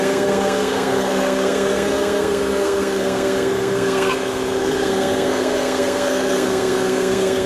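Ride-on lawn mower's engine running at a steady speed while mowing grass, with an even, unchanging pitch.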